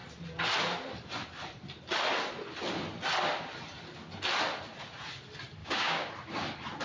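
Wet concrete mix scraping and sloshing in repeated bursts, about one burst a second, as the mix is worked for pouring the slab.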